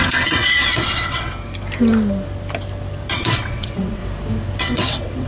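Stainless steel tongs clanking against the rim and side of a metal stock pot while boiled chicken pieces are fished out of the broth: a cluster of metallic clinks in the first second, then single clanks about three and a half and five seconds in.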